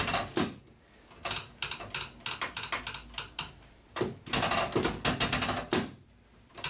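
Rapid clicking creaks in four bursts of a second or so each, from hands pressing and rocking a patient's lower back on a chiropractic treatment table.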